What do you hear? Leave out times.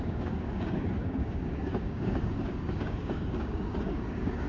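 A CSX mixed freight train's cars, covered hoppers and tank cars, rolling past steadily, a continuous rumble with wheels clicking over the rail joints.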